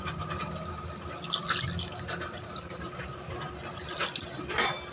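Second-press coconut milk dripping and splashing from a metal container into a pan of chicken, in scattered small plops, with a sharp metal clink a little before the end.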